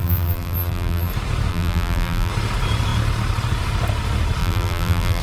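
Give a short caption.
Kawasaki ZRX 1100's inline-four engine running steadily at low revs.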